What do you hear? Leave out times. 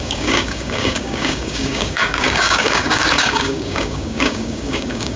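A mouthful of lettuce salad being chewed.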